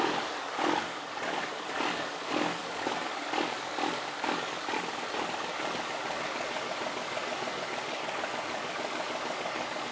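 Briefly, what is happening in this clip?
Cummins KTA600 inline-six turbo diesel in a 1975 Dodge Big Horn, just fired up.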